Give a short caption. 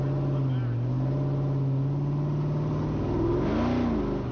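Supercharged 427 cubic-inch LS V8 in a Chevy Vega, heard from inside the cabin while driving.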